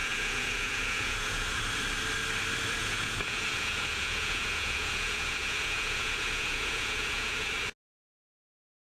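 Steady rush of wind and engine noise from a moving turbocharged Corvette, picked up by a camera mounted on the car. It cuts off abruptly about seven and a half seconds in.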